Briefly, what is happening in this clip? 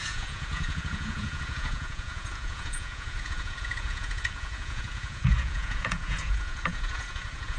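Motorcycle engine running steadily at low speed on a rough dirt track, heard from the rider's seat.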